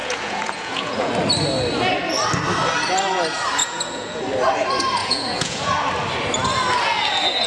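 Live sound of an indoor volleyball match: players shouting and cheering in a reverberant gym, with sharp hits of the ball and brief squeaks of shoes on the hardwood court.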